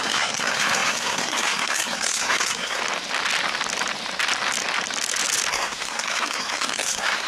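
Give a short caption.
Wind rushing over the microphone of a bicycle-mounted camera while riding at speed: a dense hiss with frequent irregular gusty surges.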